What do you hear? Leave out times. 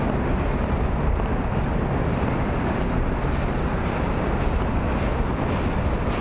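Steady city street noise of road traffic: an even rushing sound with a low rumble.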